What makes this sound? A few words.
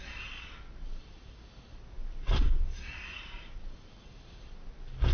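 kick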